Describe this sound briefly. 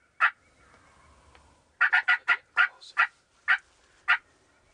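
Turkey yelps: a series of short, sharp notes, mostly spaced out.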